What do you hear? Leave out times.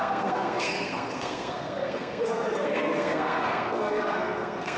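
Badminton rally.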